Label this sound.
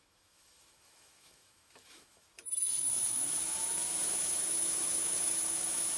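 lathe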